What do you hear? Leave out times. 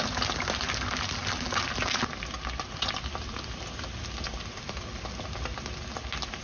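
Eggs frying in oil in a nonstick pan: a steady sizzle with sharp crackles and pops of spattering oil.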